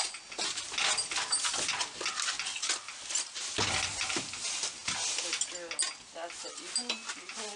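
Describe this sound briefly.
Percheron draft mare's hooves knocking and clattering on a horse trailer's floor and ramp as she steps in and out.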